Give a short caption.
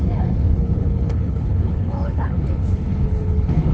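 Cabin noise in an Airbus A319 rolling out on the runway after landing: a steady, loud rumble of engines and wheels on the runway, with a faint steady tone above it.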